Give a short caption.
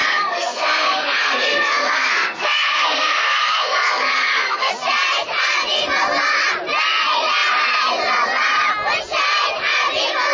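A crowd of children chanting and singing together, many high voices shouting at once without a break.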